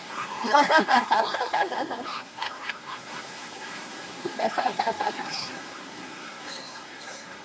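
A flock of gulls calling in two bouts of rapid, repeated calls: a loud one lasting about two seconds starting about half a second in, and a shorter one around four and a half seconds in, with a few thin single calls afterwards. Surf washes steadily underneath.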